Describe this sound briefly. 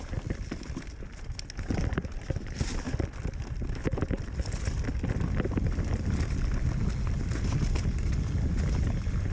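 Mountain bike ridden fast along a leaf-strewn dirt trail: tyres rumbling over the ground and frequent rattles and knocks from the bike, under a steady low rumble of wind on the microphone.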